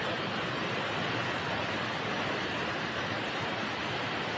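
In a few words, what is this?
floodwater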